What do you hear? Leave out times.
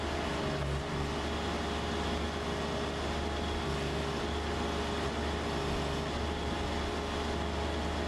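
Derette V1000 compact track loader's engine starting.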